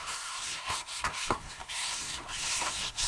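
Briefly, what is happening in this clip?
Paper towel wiping the nonstick cooking plates of a Dash Mini Maker griddle, a scratchy rubbing broken by many light clicks and taps.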